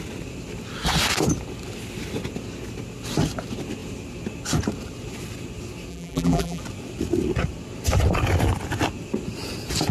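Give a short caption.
Scattered rustles and soft knocks of handling and movement on a carpeted floor.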